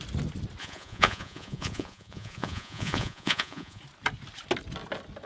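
A freshly landed speckled trout flopping on a boat deck: irregular slaps and thumps of the fish hitting the deck.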